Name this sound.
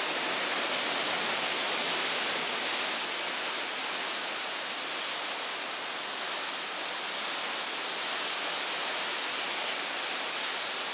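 bow wave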